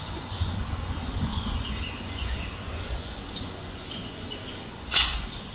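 A steady high insect buzz, with a sharp crack about four and a half seconds in, followed by a smaller one.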